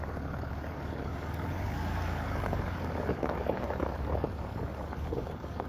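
Land Rover Discovery engine running at low speed as the vehicle crawls over a gravel track, with scattered crackles of the tyres on loose stones about halfway through.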